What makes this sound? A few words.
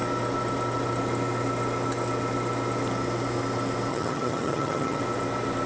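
drill press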